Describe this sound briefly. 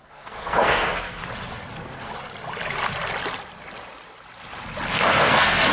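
Sea water surging and splashing.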